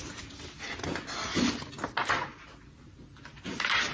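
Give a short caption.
Pages of a paperback picture book being turned and handled: a few short, soft paper rustles and swishes.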